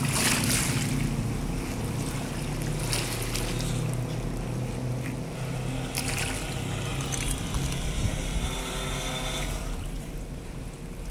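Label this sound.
boat motor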